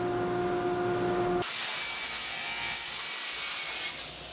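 Table saw running with a steady whine, then ripping through a sheet of MDF from about one and a half seconds in until just after four seconds, the hiss of the cut replacing the whine. The blade spins free again near the end.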